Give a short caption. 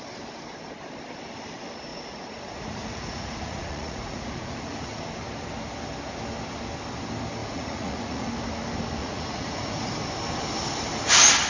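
CN freight train led by diesel locomotives approaching and passing close by: engine rumble and wheel noise grow steadily louder.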